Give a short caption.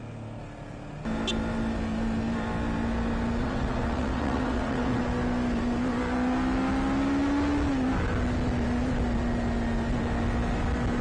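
Kawasaki Ninja 400 parallel-twin engine running hard at road speed, heard from the rider's seat with wind rushing over the microphone.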